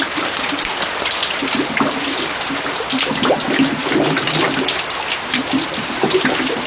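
Water running and gurgling through a small homemade pulser pump's plastic pipework, with a constant patter of drip-like ticks and splashes.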